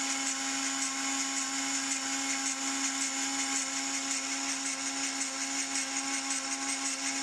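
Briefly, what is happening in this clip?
Dremel-type rotary tool driving a homemade tool post grinder, its small grinding point grinding the jaws of a turning 7x mini lathe chuck. A steady high-speed whine with many overtones and a hiss on top, running evenly without change.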